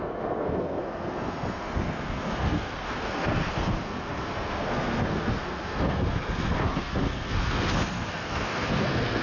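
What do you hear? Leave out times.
Large whitewater rapids rushing loudly and steadily around a kayak, heard from right on the water.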